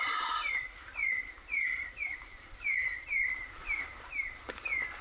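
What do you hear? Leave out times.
Night chorus of calling animals.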